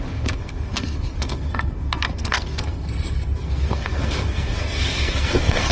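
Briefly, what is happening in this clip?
Handling noise: a run of sharp clicks and small knocks, over a low rumble of wind on the microphone.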